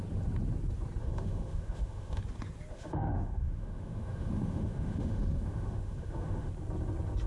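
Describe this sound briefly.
Wind rumbling and buffeting on an outdoor camera microphone.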